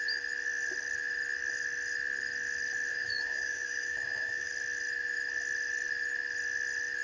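Night chorus of insects and frogs: a steady high-pitched ringing drone, with a higher chirp above it that switches on and off about once a second, over a low steady hum.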